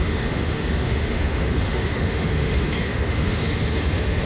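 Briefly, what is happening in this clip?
Intermodal freight train of semi-trailers on flatcars rolling past: a steady rumble and clatter of steel wheels on rail, with a faint high squeal from the wheels.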